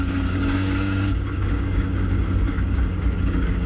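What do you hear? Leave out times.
Four-cylinder ministock dirt-track race car engine heard from inside the cockpit, running hard at racing speed. It rises in pitch as the car accelerates and drops back as the driver lifts, over and over.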